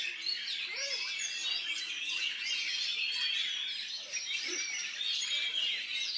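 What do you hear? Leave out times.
Many caged oriental magpie-robins (kacer) singing at once in competition: a dense, unbroken tangle of overlapping whistles and chattering phrases, with some short held whistled notes.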